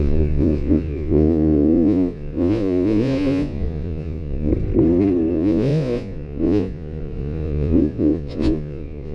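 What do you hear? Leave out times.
Kawasaki KX250 dirt bike engine revving up and down over and over as the throttle is worked, with knocks and clatter from the bike over the rough trail.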